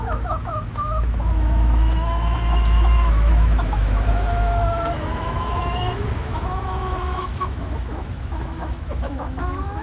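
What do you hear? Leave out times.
Flock of hens clucking and calling over one another.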